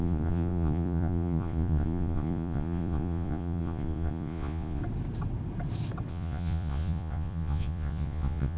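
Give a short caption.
Moving car heard from inside the cabin.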